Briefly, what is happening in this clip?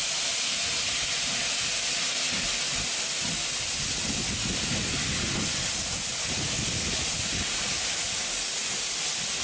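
A 1919 Hawthorn Leslie 0-6-0 saddle tank steam locomotive hissing steam as it works a train out of the station and past.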